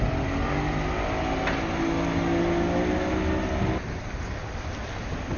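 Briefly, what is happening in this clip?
Outboard motors of small passenger boats running, one of them speeding up with a slightly rising pitch.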